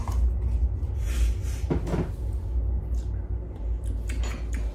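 Screw cap of a small jar being twisted and handled, giving a few short clicks and knocks about a second and a half, two seconds and four and a half seconds in.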